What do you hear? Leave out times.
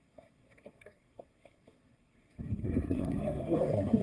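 Air-powered drill running underwater, boring into a pool's gunite floor, with its exhaust air bubbling off the tool.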